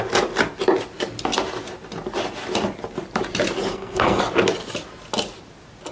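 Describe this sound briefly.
Snap-off utility knife cutting through the packing tape and cardboard of a shipping box: irregular scratching and scraping with handling noise of the box, broken by a few sharp knocks.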